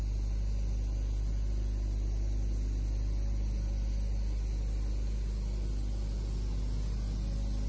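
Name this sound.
ice blaster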